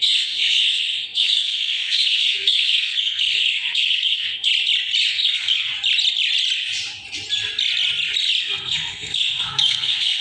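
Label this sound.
budgerigar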